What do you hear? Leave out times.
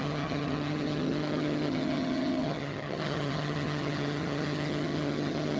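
Hero Karizma XMR 210's single-cylinder, liquid-cooled 210cc engine pulling under acceleration, its note climbing in pitch and dropping back at each upshift, over steady wind and road noise.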